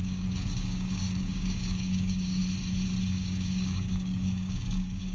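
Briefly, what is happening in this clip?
Yamaha SX190 jet boat's engine running steadily underway, a constant low hum.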